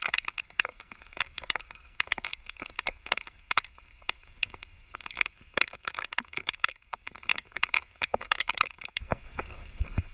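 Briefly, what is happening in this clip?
Heavy rain falling steadily, with many sharp, irregular taps of drops striking close to the microphone.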